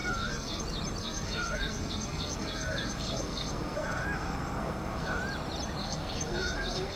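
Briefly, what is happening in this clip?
Birds calling outdoors.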